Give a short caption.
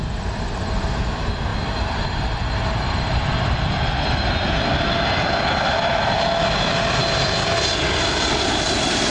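Lufthansa Boeing 747-8's four GEnx turbofan engines on landing approach.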